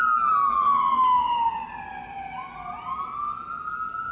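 Police car siren wailing: one slow fall in pitch over about three seconds, then a new rise near the end, growing fainter about halfway through.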